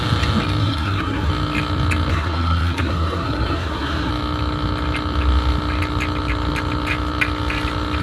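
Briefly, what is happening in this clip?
A small motor runs with a steady hum of several fixed tones, with scattered clicks and knocks from a cable and a plastic cover plate being handled at a mini-split outdoor unit.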